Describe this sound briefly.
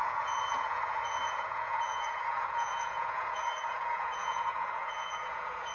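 Sound-equipped ScaleTrains model of a CSX ES44AH, its decoder playing a GE GEVO diesel engine sound.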